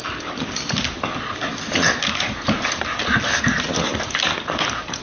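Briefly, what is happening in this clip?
A bulldog and a corgi play-fighting: a busy, irregular scuffle of many quick clicks and knocks, mixed with short dog vocal sounds.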